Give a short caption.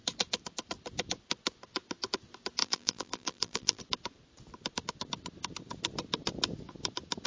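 Axe hewing the side of a rotten pine log.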